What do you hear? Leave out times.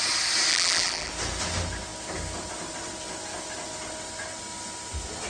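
Mazak Integrex 35 multi-tasking lathe's spindle spinning up with a rising whine, running steadily while the part is cut under coolant spray.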